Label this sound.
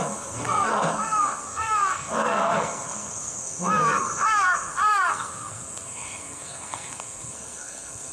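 lion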